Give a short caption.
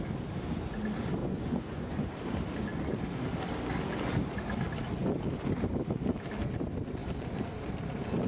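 Wind rushing over the microphone of a camera riding on a moving bicycle, a steady low rushing noise mixed with the rolling of the bike.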